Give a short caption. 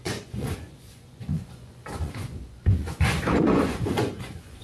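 Scattered knocks and thumps from a person moving around a pool table and setting a cue down.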